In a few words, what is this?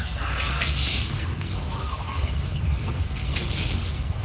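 rooster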